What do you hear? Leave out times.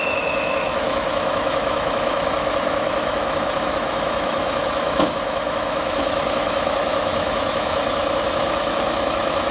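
SU42-class diesel locomotive SU4210-008 idling with a steady engine hum.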